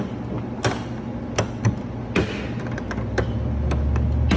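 Irregular sharp taps and clicks, about seven of them, one every half second to a second. A low steady hum comes in about three seconds in.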